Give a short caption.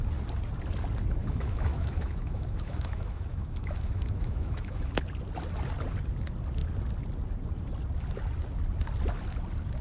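Running water, pouring and trickling over a steady low rumble, mixed with the sharp, irregular pops and crackles of a burning fire.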